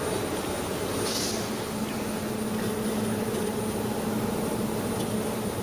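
A steady hiss with a low hum underneath, starting and stopping abruptly.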